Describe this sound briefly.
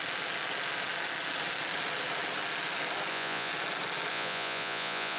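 Junior dragsters' single-cylinder engines idling steadily.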